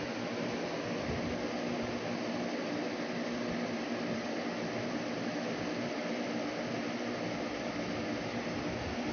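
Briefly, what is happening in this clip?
Steady room noise: an even hiss with a faint low hum.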